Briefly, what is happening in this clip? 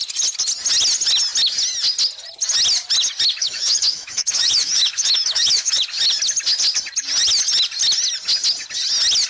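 Konin (kolibri ninja) sunbird calls in a lure recording: a loud, dense, unbroken stream of rapid, high-pitched chirps and twitters, the kind of call played to draw in wild sunbirds and provoke rival males.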